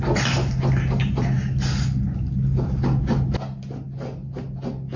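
Slicker brush pulled through a Pomeranian's belly fur in quick repeated swishing strokes, about four a second, with two louder strokes in the first two seconds.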